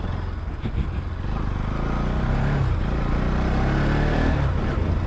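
Motorcycle engine pulling away and gaining speed, growing louder over the first couple of seconds. Its note rises and dips a few times in the middle as it is ridden on.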